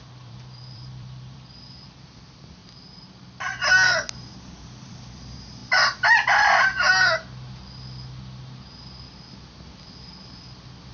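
Rooster crowing: a short crow about three and a half seconds in, then a longer, broken crow about five and a half seconds in.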